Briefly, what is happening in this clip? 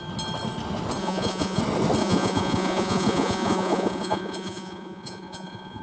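A level crossing's classic mechanical warning bell ringing in regular repeated strikes, its note hanging on between them.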